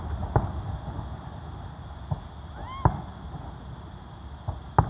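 Aerial fireworks shells bursting: a series of about five sharp booms, the loudest about three seconds in, over a steady low rumble. A brief rising whistle comes just before the loudest boom.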